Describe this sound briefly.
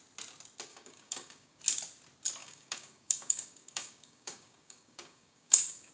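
Plastic clothes hanger hung on a doorknob, batted by a cat's paw and clacking against the door and knob.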